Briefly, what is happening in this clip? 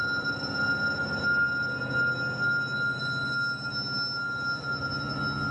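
Loaded Norfolk Southern coal train climbing a grade behind an SD70ACe locomotive. The locomotives pass under heavy load with a steady, high screaming whine.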